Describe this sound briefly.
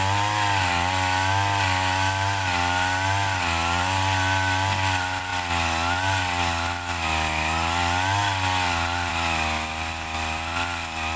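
Backpack brush cutter engine driving a chainsaw attachment on its long shaft, running hard as the chain cuts into a coconut palm trunk, its pitch wavering up and down.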